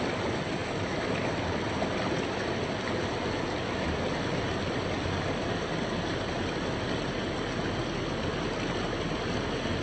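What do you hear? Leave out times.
Shallow river water rushing over rocks in small rapids, a steady rushing noise.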